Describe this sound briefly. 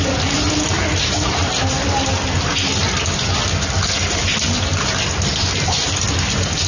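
Rainwater pouring steadily off a terrace in light rain, with scattered drips and drops clicking throughout.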